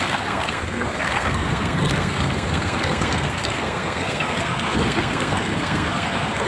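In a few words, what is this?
floodwater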